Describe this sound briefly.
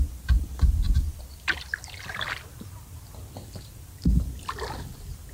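Paddling a canoe.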